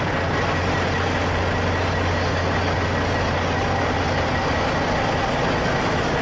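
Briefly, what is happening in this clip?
Semi-truck diesel engines idling and running slowly while a tractor-trailer backs up.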